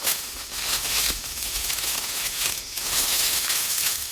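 Dry palm fronds rustling and crackling as they are dragged over grass and gathered by hand, with a sharp snap just after the start.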